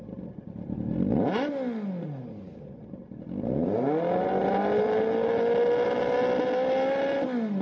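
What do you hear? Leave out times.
Yamaha FZS1000's 998 cc inline-four engine revved through a Lextek XP13C aftermarket silencer.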